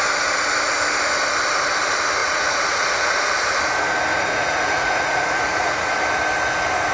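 Electric heat gun running steadily, its blower making a steady rush of air with a constant whine, as it shrinks down a heat-shrink butt connector on a spliced wire.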